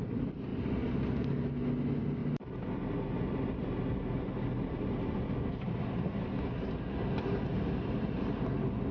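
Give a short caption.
Car engine and road noise heard from inside the cabin.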